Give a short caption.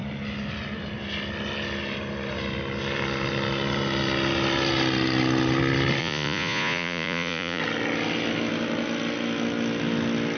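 Valach VM120B2 four-stroke twin engine of a 40% scale Fokker Eindecker model aircraft, turning a 30×12 propeller.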